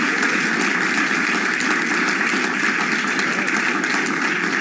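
A large audience applauding steadily: a dense, even clatter of many hands clapping.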